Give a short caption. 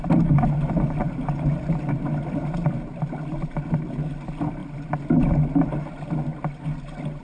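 Outrigger canoe under race paddling: water rushing along the hull close by, broken by the frequent splashes of paddle blades driving through the water, with a few louder splashes along the way.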